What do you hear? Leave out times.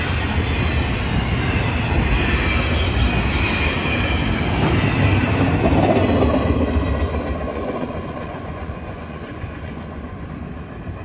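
Double-stack container freight train rolling past.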